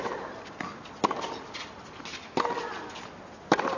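Tennis rally on a hard court: rackets striking the ball with sharp pops about once a second, each ringing briefly, with lighter ball bounces and shoe sounds in between.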